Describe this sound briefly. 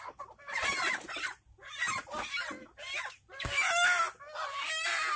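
Village chickens squawking in repeated loud bursts while being caught by hand and held by the legs, the alarm calls of handled birds.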